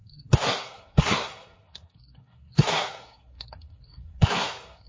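Four shots from a Staccato P 2011 9mm pistol firing 124-grain rounds: two quick shots, then two more about a second and a half apart each. Each shot has a short echo trailing off.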